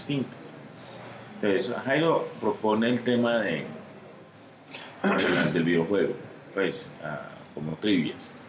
Cl., Armenia, Quindío, Colombia - Una tarde en la IU EAM
docentes hablando de proyecto integrador, relacionado con el café